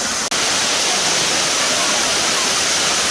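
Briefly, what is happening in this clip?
Waterfall cascading over stepped rock ledges, a steady loud rush and splash of falling water.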